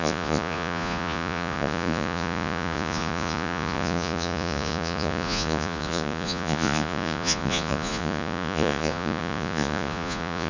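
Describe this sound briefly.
Irregular light metallic clicks and clinks from handling a freshly machined aluminium part, its tools and chips, over a steady background hum.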